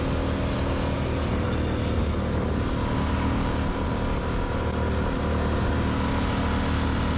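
An engine running steadily at an even speed under a loud rushing noise, cutting off abruptly near the end.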